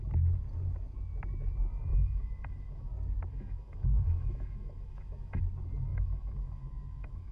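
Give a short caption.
Low rumble of a small boat rocking at sea, with scattered light knocks on the hull and deck.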